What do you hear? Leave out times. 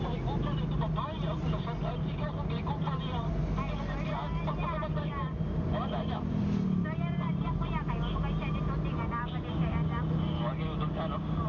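A car's engine running and road noise heard from inside the moving cabin.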